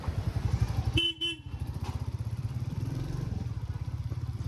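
Royal Enfield Bullet 350's single-cylinder engine running with a steady low thump. A vehicle horn sounds briefly, in two short pulses, about a second in.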